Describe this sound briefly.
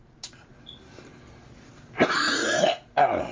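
A man coughing hard while choking on food.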